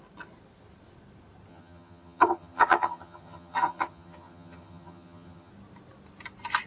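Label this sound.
handling noise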